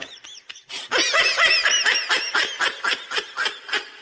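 A person laughing in a long run of quick, high-pitched bursts, about four a second, soft at first and getting louder after about a second.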